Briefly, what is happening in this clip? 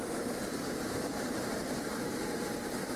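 Squirrel-cage blower fan from an air handler, driven by a convertible motor wired at 3/4 horsepower, running steadily and throwing out a loud rush of air.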